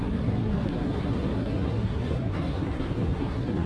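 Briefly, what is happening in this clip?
Steady rumble of tyre and wind noise from a car driving, with a faint high whine held at one pitch.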